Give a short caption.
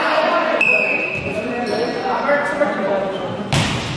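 A volleyball being struck by players' hands during a rally: a string of sharp, brief hits ringing in a large gym hall, with players' shouts and calls between them.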